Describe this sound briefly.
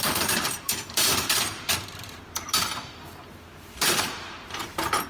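Iron pipe clamps being loosened and taken off a glued-up wooden panel: a run of metal clanks, knocks and rattles from the pipes and clamp jaws.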